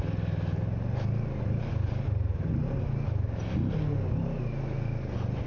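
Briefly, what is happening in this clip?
Motorcycle engine, a Kawasaki Versys 650 parallel-twin, running as the bike is ridden through a river crossing, its revs rising and falling now and then.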